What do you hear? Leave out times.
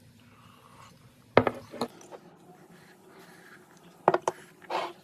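Metal spoon clinking against a ceramic mug of soup and the mug knocking on a desk.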